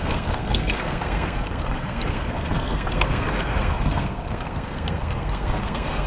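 A finger stirring soapy water in a shallow steel plate, a soft, faint sloshing and trickling with small drip ticks, as hand-wash soap is mixed in to raise foam.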